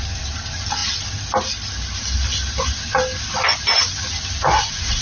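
Sliced onions sizzling in oil in a stainless steel frying pan while a spatula stirs them. About half a dozen sharp scrapes and taps of the spatula against the pan sound over the sizzle, most of them in the second half.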